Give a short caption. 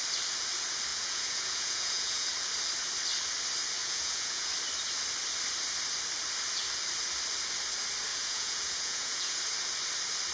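Steady high hiss of outdoor ambience, even throughout, with a few faint ticks now and then.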